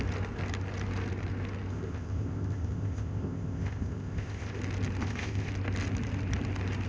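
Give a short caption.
A Toei 5500 series electric train running at speed, heard from inside the car as a steady low rumble.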